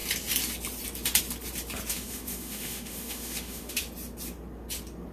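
Aluminium foil crinkling and crackling as it is squeezed and shaped by hand, a run of rustles that stops about four and a half seconds in. A steady low hum runs underneath.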